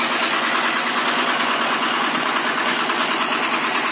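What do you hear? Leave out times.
Single-cylinder diesel engine of a Kentavr MB 1012-5 walk-behind tractor idling steadily at a constant speed, being run in while new.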